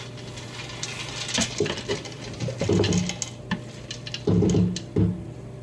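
Toasted pine nuts sliding off a baking sheet and pattering into a plastic food processor bowl, with a few sharp knocks, the loudest about three and four and a half seconds in.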